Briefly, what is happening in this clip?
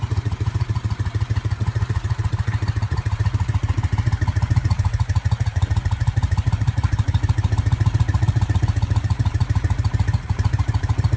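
Homemade V-twin motorcycle engine, built around Royal Enfield parts, idling steadily with an even, rapid beat through its exhaust.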